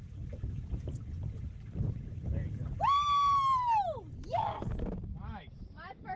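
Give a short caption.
Wind rumbling on the microphone.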